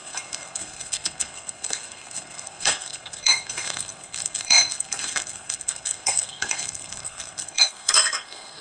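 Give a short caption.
A spoon mashing and stirring a thick spice paste in a glass bowl, clinking and scraping against the glass at irregular intervals.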